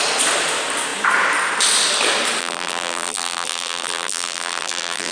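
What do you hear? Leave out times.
Table tennis ball clicking off the paddles and table: a few scattered hits.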